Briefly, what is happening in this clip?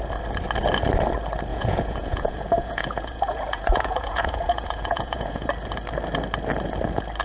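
Suction dredge heard underwater: a steady drone with scattered clicks of stones.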